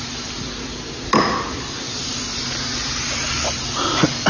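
Hand tools being handled in a car repair shop: a sharp knock about a second in, a few light clicks, and a louder clatter near the end, over a steady hiss.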